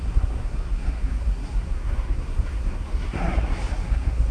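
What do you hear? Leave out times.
Steady low rumble of room noise in a large, empty church.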